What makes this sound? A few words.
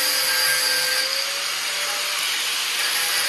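angle grinder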